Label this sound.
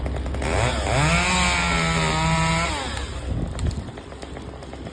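chainsaw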